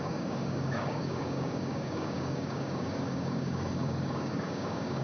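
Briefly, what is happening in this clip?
Hydraulic excavator's diesel engine running steadily at close range: a loud, even drone, with a few faint knocks.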